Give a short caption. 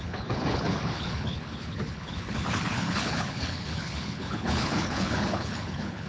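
Freight train cars rolling past close beside the track: steel wheels clacking over the rail joints in a repeating rhythm, with the loudness swelling as each truck passes.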